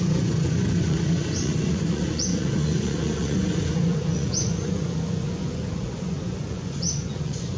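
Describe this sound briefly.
Outdoor ambience.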